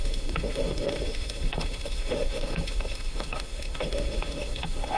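Seawater heard with the microphone underwater: a dull, muffled wash with scattered sharp clicks.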